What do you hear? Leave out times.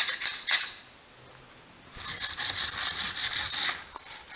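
Utility knife blade scraping grime and old paint off the metal parts of a Victorian doorbell pull mechanism, in short bouts of fine, rapid scratching.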